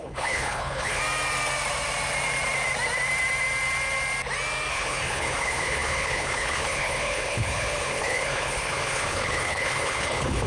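Milwaukee Fuel cordless electric chainsaw running at full speed and cutting through a tree limb: a steady high whine whose pitch sags a little each time the chain bites into the wood. Low thuds come about two-thirds of the way in and again near the end as the cut limb comes down.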